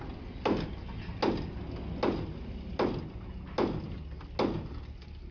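Hammer driving a cold chisel into the rusted sheet steel of an old Isuzu truck cabin: six sharp metallic blows a little under a second apart, each with a short ring.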